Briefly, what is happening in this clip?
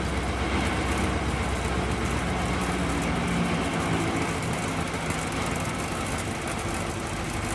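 Isuzu Cubic KC-LV380L bus's V8 diesel engine running as the bus drives, heard from inside the cabin along with road noise.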